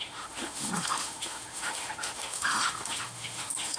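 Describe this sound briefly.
A Siberian husky and a shaggy black dog play-fighting: short, scattered bursts of play-growling and whining.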